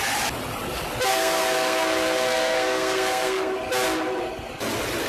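Train horn sounding a long multi-note chord blast beginning about a second in, with a brief break, then a shorter blast just before the end, over the rush of a passing train. The audio is boosted so loud that it distorts.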